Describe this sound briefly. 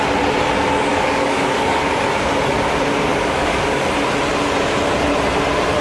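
E4 series 'MAX' double-decker Shinkansen pulling out and gathering speed. Its traction motors whine in several tones that rise slowly in pitch over a steady rumble of wheels on rail.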